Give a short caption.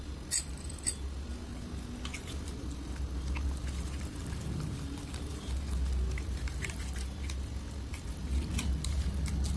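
Spoons stirring thick, wet Fevicol (PVA glue) slime mixture in a plastic bowl: soft squishing, with sharp clicks now and then as a spoon knocks the bowl's rim and side. A steady low hum runs underneath.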